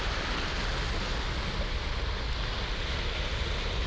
溪口, 淡水區, New Taipei City - the waves
On the coast, The sound of the waves